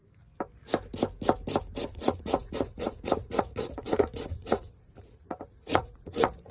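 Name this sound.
knife chopping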